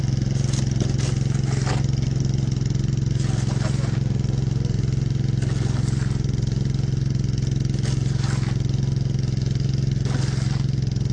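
Snowblower engine running steadily at a constant drone. Snow shovels scrape across the driveway several times over it.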